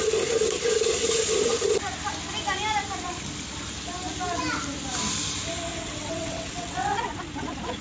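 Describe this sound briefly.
Spiced masala frying in an aluminium pot over a wood fire and being stirred with a steel ladle.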